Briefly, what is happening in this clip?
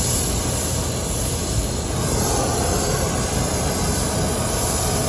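Oxy-acetylene brazing torch flame hissing steadily as it heats a copper refrigerant-line fitting for brazing.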